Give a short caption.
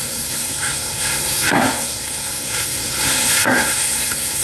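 Chef's knife slicing a large onion into rings on an end-grain wooden cutting board, each cut ending in a sharp knock on the wood.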